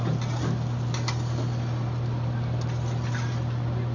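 Metal spatula and knife clicking and scraping against a steel hibachi griddle as vegetables sizzle, with a few sharp clicks over a steady low hum.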